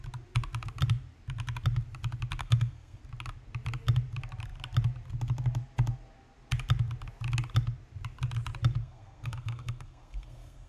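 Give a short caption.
GMMK mechanical keyboard with lubed Tangerine linear switches being typed on fast, in quick runs of keystrokes.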